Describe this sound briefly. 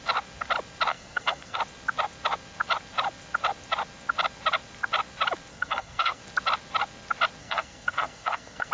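Red-legged partridge, a caged decoy male, calling in long runs of short clipped notes.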